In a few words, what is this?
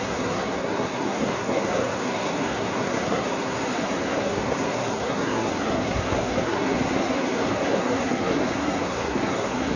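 ambient noise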